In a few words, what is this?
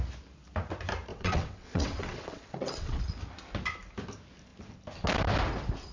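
footsteps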